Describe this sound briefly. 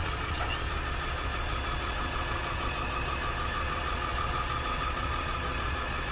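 Ford F450 dump truck's engine idling steadily.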